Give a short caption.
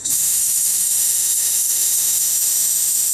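1.5 kW handheld laser welder laying a butt weld on 1 mm aluminium with filler wire.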